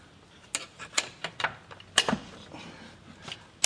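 Hand tools on a seat-belt harness mounting bolt: a string of separate metal clicks and taps as a wrench and a ratchet wrench are fitted onto the bolt and lock nut, with a brief louder burst of noise near the end.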